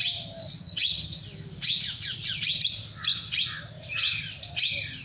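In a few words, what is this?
birds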